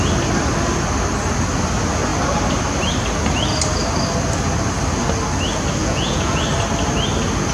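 Steady high insect drone over an outdoor hiss, with short high chirps in small clusters, two about a third of the way in and a run of four later, and a single sharp click about halfway.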